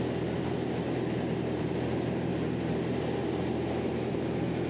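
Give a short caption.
Light aircraft's propeller engine droning steadily in cruise flight, heard from inside the aircraft, a constant low hum with a rushing hiss over it.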